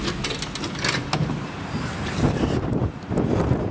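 Wind buffeting the microphone outdoors, a rough, gusting rumble, with a few clicks from the glass door being pushed open.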